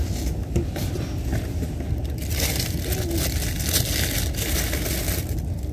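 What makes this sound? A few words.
paper packaging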